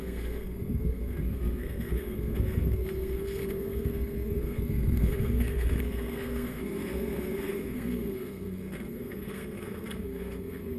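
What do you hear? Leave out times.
Four-wheel drive vehicle driving on a sand track: an engine drone that rises and falls with speed, over a heavy low rumble.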